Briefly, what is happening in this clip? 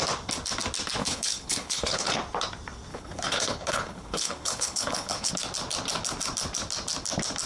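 Ratchet wrench clicking in a fast, even run as it tightens the bolts holding a front splitter to the bumper, stopping briefly a few times.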